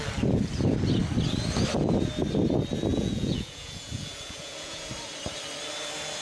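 Homebrew H-frame quadcopter's electric motors and propellers whining in flight. For the first three and a half seconds, heavy gusty rumbling buffets the microphone as the quad passes overhead. Then the buffeting stops, leaving a quieter, steady propeller whine.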